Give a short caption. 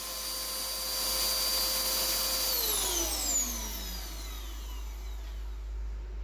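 World Dryer Airforce high-speed hand dryer shutting off.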